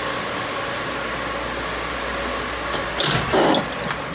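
Steady hum of a building interior, then about three seconds in the loud clack of a glass exit door's push bar unlatching and the door swinging open, followed by a few small clicks as the hum falls away.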